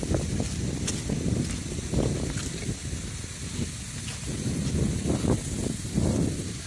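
Wind buffeting the microphone outdoors: an uneven low rumble that rises and falls in gusts.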